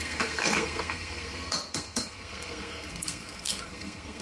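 Eggs being cracked against a stainless steel mixing bowl and broken into it: a handful of separate sharp taps and clicks of shell on metal.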